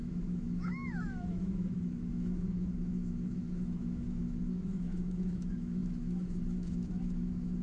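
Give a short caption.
Steady drone inside the cabin of a Boeing 777-200ER airliner.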